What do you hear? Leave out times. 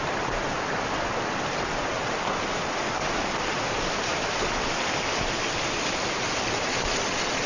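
Steady rush of running water from a small stream and waterfall, an even hiss with a few faint clicks over it.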